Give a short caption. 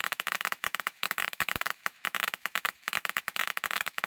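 A 1000-count roll of firecrackers going off.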